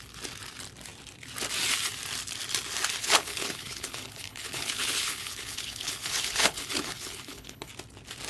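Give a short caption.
Foil Topps Chrome trading-card pack wrappers crinkling and tearing in repeated irregular bursts as packs are ripped open and handled.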